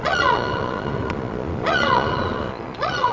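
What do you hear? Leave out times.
Herring gull calling.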